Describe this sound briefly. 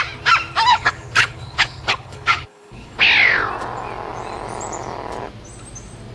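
Dholes (Asian wild dogs) giving a rapid run of short, high chirping whistles and squeaks.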